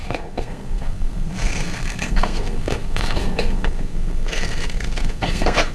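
Scissors snipping short slits into the edge of a cardboard disc: a series of separate crunchy cuts, with the cardboard handled between them.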